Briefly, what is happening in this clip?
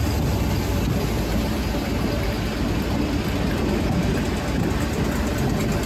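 Merseyrail Class 508 third-rail electric multiple unit departing and running past, a steady running noise with irregular clicks of its wheels over rail joints and points.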